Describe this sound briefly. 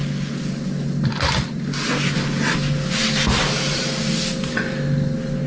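Handling noise as a plastic Lego Technic model tractor is turned and moved about.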